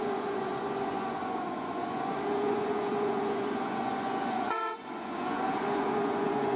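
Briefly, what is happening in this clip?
TATA 16-wheeler lorry's diesel engine running with a wavering whine, growing louder as the lorry approaches.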